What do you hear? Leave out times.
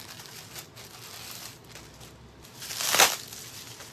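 Packaging being handled: intermittent crinkling and rustling in short bursts.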